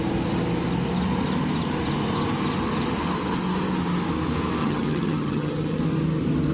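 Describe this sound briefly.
Heavy diesel engine of a large mining haul truck running steadily under load as it drives past, with a wide rushing noise over the engine's low hum.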